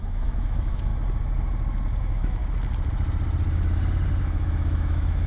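Motorcycle engine running steadily as the bike is ridden along a winding road, heard from on board the bike.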